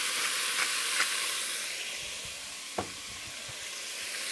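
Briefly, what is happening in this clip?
Pork chunks sizzling in hot oil in an enameled Dutch oven.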